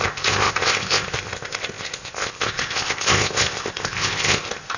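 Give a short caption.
Plastic squishy packaging crinkling and crackling under close handling, a dense run of small irregular crackles, as the bag is squeezed around an oversized squishy and pressed shut.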